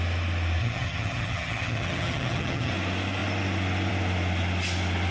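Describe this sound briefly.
Hino 500 FM 260 JD truck's six-cylinder diesel engine working up a steep dirt climb as the truck passes close by, a steady deep drone.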